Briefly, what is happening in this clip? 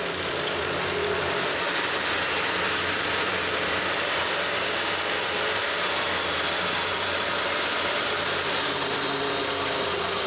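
Large band saw cutting a hickory axe-handle blank: the motor's steady hum under the hiss of the blade through the wood.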